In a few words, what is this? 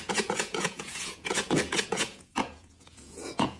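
mixer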